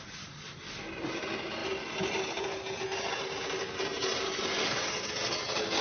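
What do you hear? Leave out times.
Palette tape, a self-adhesive paper, being peeled and pressed onto a screen-printing press's base plate: irregular bouts of paper crinkling and rustling with small clicks.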